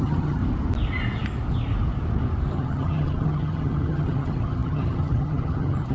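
Steady low rumble of outdoor background noise, with a few faint high chirps about half a second in and again near the end.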